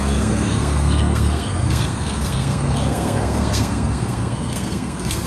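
Outdoor ambience: a low steady rumble with faint, short chirps scattered through it and a couple of light clicks near the end.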